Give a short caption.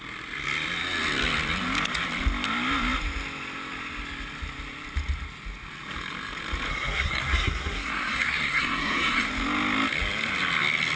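Motocross dirt bike engine heard from the bike's own onboard camera, repeatedly revving up and dropping back as the rider accelerates, shifts and rolls off around the track. Low thuds and wind rumble hit the microphone on and off.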